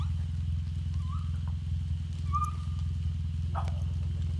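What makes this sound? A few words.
raccoon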